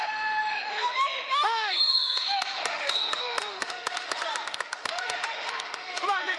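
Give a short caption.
Spectators in a gymnasium shouting and cheering during a wrestling bout, many voices at once.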